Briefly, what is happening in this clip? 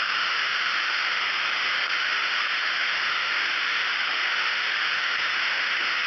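Creek water running over rocks, a steady even rushing.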